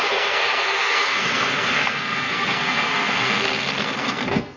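Breville HotCup hot water dispenser heating and pumping a cupful of water into a mug on its first run, flushing the new pipe: a loud, steady rush with a faint hum, a bit aggressive. It cuts off suddenly about four and a half seconds in as the dispense ends.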